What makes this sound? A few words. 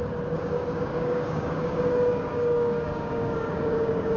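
tram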